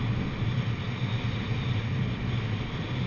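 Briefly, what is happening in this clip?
Steady rush of airflow buffeting a wing-mounted camera on a hang glider in unpowered gliding flight.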